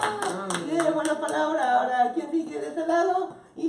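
A small group clapping briefly over laughing and chattering voices; the claps die out after about a second and a half and the talk carries on.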